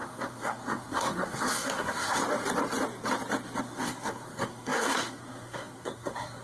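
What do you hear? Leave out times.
Canon inkjet all-in-one printer running, its print head and paper feed working in short bursts with many clicks, over a low steady hum. Paper sheets rustle as a cat paws at them in the output tray.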